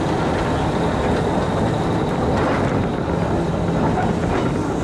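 Manx Electric Railway tramcar and open trailer rolling slowly past on the rails, a steady rumble of running gear and wheels.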